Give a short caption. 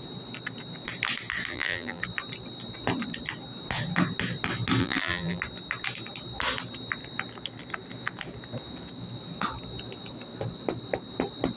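Foil-wrapped plastic chocolate-egg capsules clicking and crinkling against each other as a hand rummages through a heap of them and picks one up.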